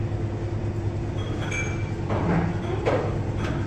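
Steady low background hum in a lift lobby, with a faint brief high ping about one and a half seconds in.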